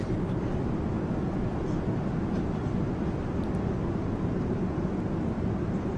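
Steady, low-pitched cabin noise inside a Boeing 777 airliner, with a few faint crinkles of plastic wrapping being handled.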